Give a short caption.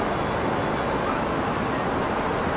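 Steady rushing of river water, such as a passing boat's wake washing, with wind on the microphone.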